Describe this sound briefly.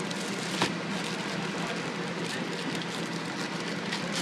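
Plastic packaging bag crinkling, with scattered clicks as it is handled and opened, over a steady low hum.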